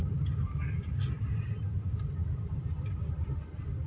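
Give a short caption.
Low, steady rumble of a car driving slowly, heard from inside the cabin: engine and tyre noise that gradually grows quieter.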